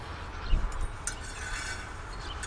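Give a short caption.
Wind rumbling on the microphone, with small clicks and rustles of hands handling a cable on the back of a solar panel.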